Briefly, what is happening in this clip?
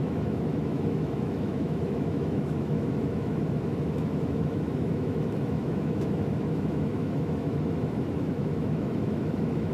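Steady cabin roar inside an Airbus A319-100 in flight, the engine and airflow noise heard from a window seat over the wing.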